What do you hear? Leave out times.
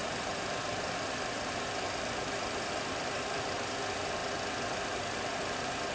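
Steady cockpit noise in a Boeing 737 Classic during descent: a constant rush and hum of engines and airflow at an even level.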